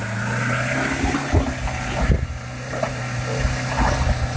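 Ford Ranger pickup's engine running steadily under load, a constant drone with a rushing noise over it and a few brief knocks about a second and a half to two seconds in. Its clutch is slipping, which the onlookers take to be burned.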